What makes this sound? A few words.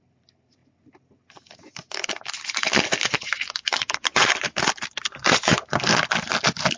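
card pack wrapper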